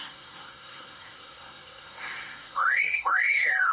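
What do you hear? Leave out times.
Common hill myna calling.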